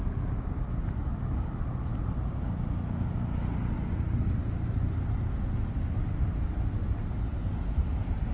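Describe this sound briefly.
Outdoor street ambience: a steady low rumble of traffic.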